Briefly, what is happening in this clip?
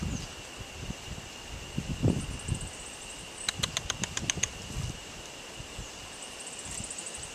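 Outdoor ambience of a steady, high insect drone with fast, faint high trills coming and going.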